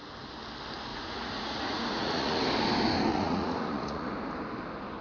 Sound effects > Vehicles
tampere car7
car passing by near Tampere city center
automobile, vehicle, car